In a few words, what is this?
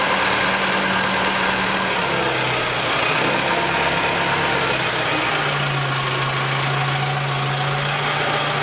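tractor engine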